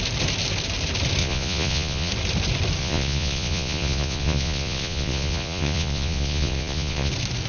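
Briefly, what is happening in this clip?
Car driving on a wet highway in rain, heard from inside the cabin: a steady hiss of rain and tyre spray over a constant low rumble of road and engine.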